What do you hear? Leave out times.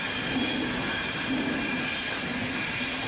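InterCity 225 Mark 4 coaches rolling slowly round a sharp curve, their wheels squealing against the rail in high tones that come and go over a steady rumble.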